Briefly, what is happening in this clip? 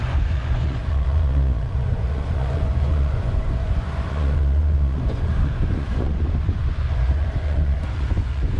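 Boat running at speed on its 200 hp outboard motor: a steady, loud low engine drone, with wind buffeting the microphone and water rushing past the hull.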